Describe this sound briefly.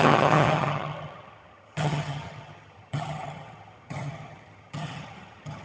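A volleyball struck hard by hand.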